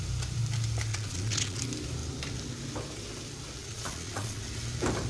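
Sliced onions sizzling gently in a pot as they sweat toward a glaze, while a utensil stirs them, with several sharp clicks and scrapes of the utensil against the pot and a low steady hum underneath.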